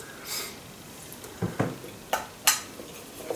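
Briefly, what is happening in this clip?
A metal spoon tapping and scraping in an open tin can of sweet corn.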